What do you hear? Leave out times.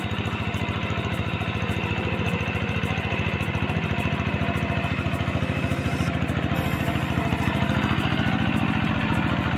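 A two-wheel hand tractor's single-cylinder diesel engine running steadily under load while plowing a flooded rice paddy.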